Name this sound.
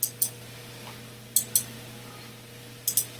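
computer mouse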